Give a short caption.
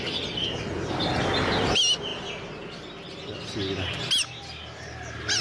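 Many caged songbirds chirping and twittering together. A few loud, sharp whistled calls cut through.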